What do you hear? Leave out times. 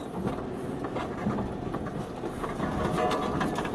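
4x4 crawling down a rutted, overgrown lane, heard from inside the cab: a steady clatter of knocks and rattles from the body and suspension over the ruts, with undergrowth brushing and snapping against the vehicle.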